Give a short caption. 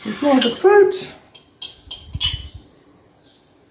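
Fork clinking and scraping on small ceramic serving plates, with a plate set down on a stone benchtop.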